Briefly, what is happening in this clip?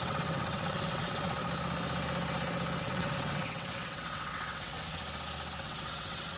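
Engine-driven circular sawmill (mesin serkel) ripping a log lengthwise: a stationary diesel engine runs steadily under load while the large circular blade cuts through the wood.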